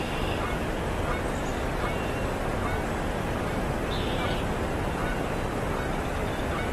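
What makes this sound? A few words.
bird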